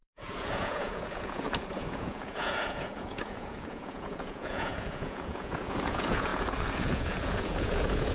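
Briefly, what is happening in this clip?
Wind buffeting a GoPro action camera's microphone over the rolling and rattling of a mountain bike descending fast on a dry dirt trail.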